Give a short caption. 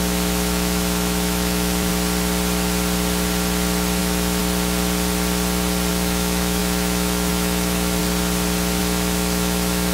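Steady electrical mains hum with a layer of static hiss, unchanging throughout, from the open microphone and audio feed at an empty podium.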